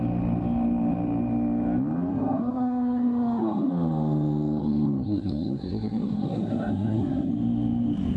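Ford GT GTLM race car's twin-turbo EcoBoost V6 running at low revs as the car rolls down the pit lane. About two seconds in it revs up, holds briefly, then falls back over a couple of seconds to steady low running.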